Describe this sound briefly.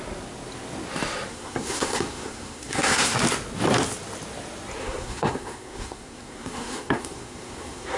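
Someone rummaging through a cluttered closet: rustling of bags, blankets and clothes being shifted, with several sharp knocks and thumps as things are moved.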